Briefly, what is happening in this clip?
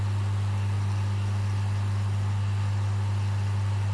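Steady low mechanical hum of aquarium pumps running, unchanging in pitch and level, over a light hiss of circulating water.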